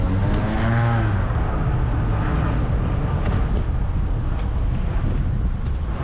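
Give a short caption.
Steady low outdoor rumble of traffic and wind on the microphone.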